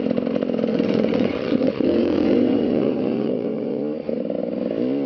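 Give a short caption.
A GasGas enduro motorcycle engine being ridden hard. Its pitch climbs and drops over and over as the throttle is worked.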